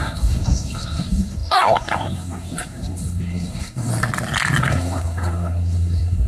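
English bulldog puppies play-fighting and growling, with a sharp bark about one and a half seconds in and a second burst of barking near five seconds.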